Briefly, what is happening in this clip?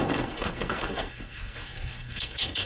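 Dogs shifting about on a tile floor: scuffling paws.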